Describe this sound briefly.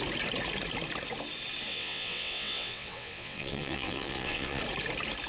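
Scuba diver breathing through a regulator underwater.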